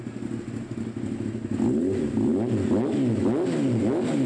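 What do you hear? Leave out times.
1992 Honda CBR600F's inline-four engine breathing through a full Termignoni exhaust with a carbon-fibre silencer, idling steadily.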